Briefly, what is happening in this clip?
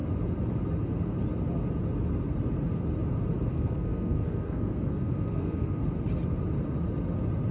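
Airbus A320 cabin noise on the landing approach, heard inside the cabin over the wing.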